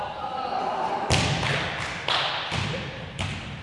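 A volleyball bounced on a hardwood gym floor about six times, roughly three bounces a second, each thud echoing around the large gym. A voice calls out briefly at the start.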